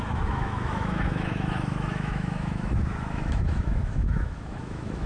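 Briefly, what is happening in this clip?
Outdoor ambience with wind buffeting the microphone in an irregular low rumble, and scattered bird calls above it.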